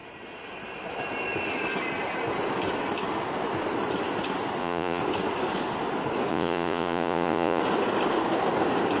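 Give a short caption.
New York City subway train passing through the station at speed without stopping.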